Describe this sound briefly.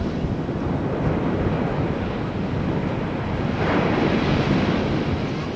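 Ocean surf breaking and washing on the beach, with wind buffeting the microphone.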